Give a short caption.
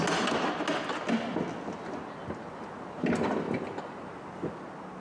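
Irregular clicks, knocks and rattles of parts and tools against the metal and plastic inside a car door, as hands work in the door cavity to fasten a side mirror. They come in short clusters with quieter gaps between.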